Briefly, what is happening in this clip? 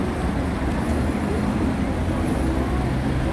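City street traffic.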